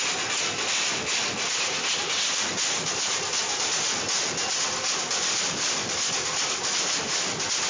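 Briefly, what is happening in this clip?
A troupe of drummers beating large steel-shelled barrel drums with sticks in a dense, unbroken rhythm, loud and close, the strokes running together into a wall of sound.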